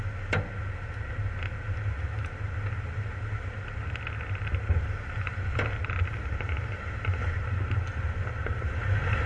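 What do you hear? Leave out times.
Jeep engine and drivetrain running in a steady low rumble as it drives over a snowy off-road trail.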